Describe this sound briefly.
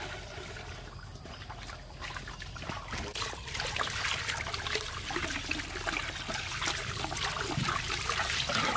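Water poured from a plastic jug into a large steel basin.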